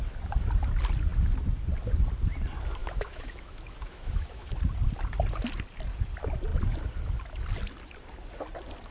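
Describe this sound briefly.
Kayak paddling: the paddle blades dip and splash, with water dripping and trickling in short irregular ticks, over a low rumble of wind on the microphone.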